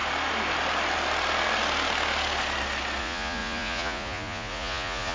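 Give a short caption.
Suzuki KingQuad ATV engine running steadily as the quad tows a rider across snow, heard from a distance.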